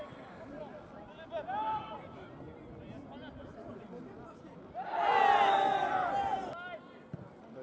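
Football crowd shouting together for about two seconds a little past the middle, over faint scattered voices and chatter.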